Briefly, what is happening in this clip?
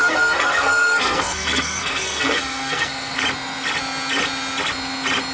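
LulzBot TAZ 3D printer printing, its stepper motors whining in several steady tones that shift as the print head moves across the bed.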